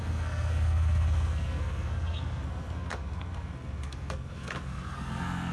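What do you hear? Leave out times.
Handling noise around a parked car.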